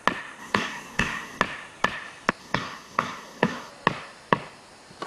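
A wooden stake being driven into the ground with about eleven sharp knocks, roughly two a second, then one faint tap near the end.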